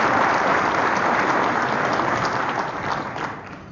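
Audience of dinner guests applauding, a dense spatter of many hands clapping that dies away near the end.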